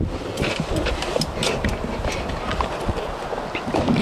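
Footsteps and camera-handling scuffs: irregular light knocks over a low rumble of wind on the microphone, with a sharper knock at the start and another near the end.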